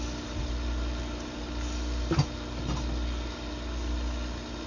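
Steady low mechanical hum, with one short sharp click about two and a half seconds in.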